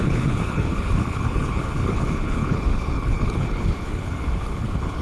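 Harley-Davidson Pan America Special's Revolution Max 1250 60-degree V-twin running as the bike slows gently from cruising speed, with steady wind and road noise over it.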